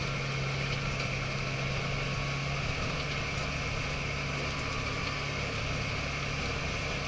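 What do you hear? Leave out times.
Cab interior sound of an Iseki TJV semi-crawler farm tractor travelling on a paved road at about 12 km/h.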